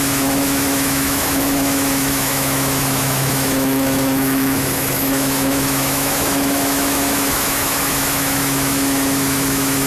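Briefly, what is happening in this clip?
Onboard sound of an electric RC plane in flight: the 12-cell E-flite 160 brushless motor and propeller running with a steady whine over a loud rush of air on the camera's microphone.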